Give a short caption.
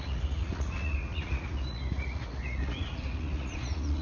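Several songbirds singing at once in woodland, short chirps and trills overlapping.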